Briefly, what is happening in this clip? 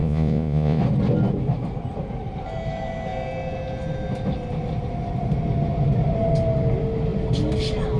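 Passenger-cab interior of a Kawasaki–CRRC Sifang C151A metro train running at speed.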